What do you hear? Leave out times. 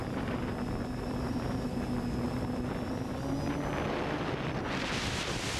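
An FPV multirotor drone's motors and propellers humming steadily, heard from the onboard camera with heavy wind rushing over the microphone.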